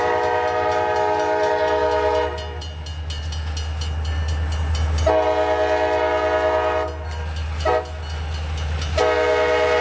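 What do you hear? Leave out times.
Diesel locomotive horn sounding the grade-crossing signal as a CSX GP40-2 and GP15-1 pass, in three long blasts with a very short one before the last. Under the horn, the locomotives' EMD diesel engines rumble low. Later the horn gives two shorter blasts while freight cars roll by with a steady clatter of wheels.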